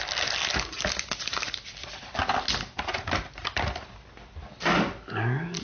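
Foil wrappers of trading card packs crinkling as hands pull them from a hobby box and handle them: a dense run of irregular crackles for about four seconds, then quieter.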